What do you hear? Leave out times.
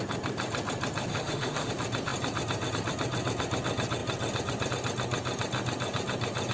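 Usha 550e computerised embroidery machine stitching a design.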